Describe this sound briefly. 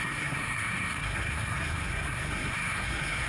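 Honda scooter's small engine running steadily at low road speed, with wind and road noise on the handlebar-mounted microphone.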